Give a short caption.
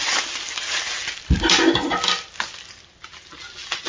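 Bubble wrap rustling and crinkling as it is handled and cut open with scissors.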